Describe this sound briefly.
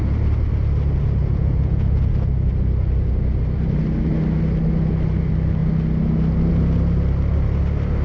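Motorcycle engine running at a steady cruise, with a constant low rumble and road and wind noise. The engine note drifts up and down a little.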